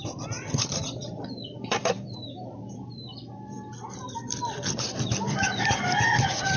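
Kitchen knife chopping through a milkfish into steaks on a wooden chopping block: sharp knocks about one and a half seconds in and again near the end, the last the loudest. Near the end a rooster crows in the background in one long call.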